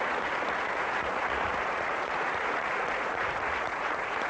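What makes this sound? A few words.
audience applause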